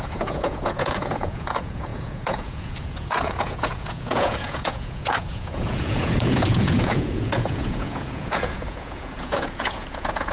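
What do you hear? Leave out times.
Scattered small clicks and rattles of metal and plastic as wire connectors are worked loose from a toaster oven's power supply board by hand and with pliers.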